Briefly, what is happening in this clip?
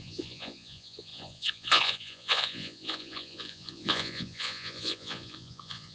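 Close-up eating sounds: a man chewing and crunching food taken by hand, with many short crunches and mouth clicks throughout.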